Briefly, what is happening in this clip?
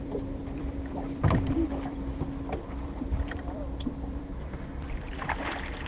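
Footsteps and gear knocking on an aluminium fishing boat's deck and hull.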